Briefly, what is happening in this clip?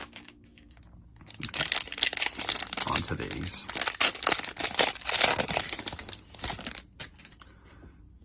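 A foil trading-card pack wrapper crinkling and tearing as it is pulled open by hand.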